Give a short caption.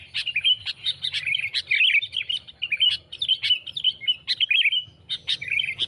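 Sooty-headed bulbul (kutilang) calling in a dense, continuous chatter of rapid chirps, broken by a few short pauses. This is a lure call played to draw wild bulbuls in for trapping.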